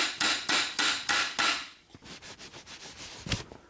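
Steady metal tapping, about three sharp taps a second, as the countershaft is driven into the Ford Toploader 4-speed case; the taps stop after about a second and a half. A shop rag then rubs over the case, and there are two knocks near the end.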